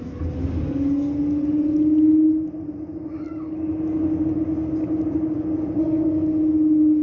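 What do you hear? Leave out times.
Bombardier Flexity Outlook tram standing at a stop, its onboard equipment humming with a thin steady whine, while road traffic passes with engine tones that slowly rise and fall over a low rumble.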